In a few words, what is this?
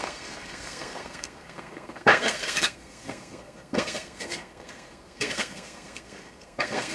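footsteps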